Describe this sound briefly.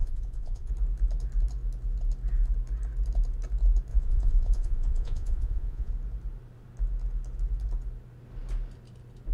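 Typing on a computer keyboard.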